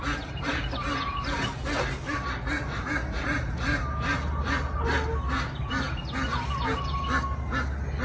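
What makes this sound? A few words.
fowl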